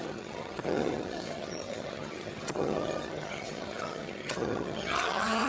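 Three steel-tip darts thudding into a bristle dartboard, one throw about every two seconds. After the third dart, crowd noise and voices rise loudly in the hall.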